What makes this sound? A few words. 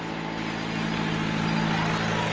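engine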